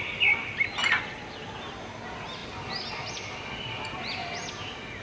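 Small birds chirping: a few short chirps at the start, then a run of high, arching notes repeated from about halfway through. A single sharp tap about a second in.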